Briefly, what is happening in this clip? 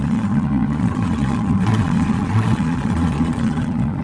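Boston Whaler Outrage's outboard engine running steadily while the boat is underway.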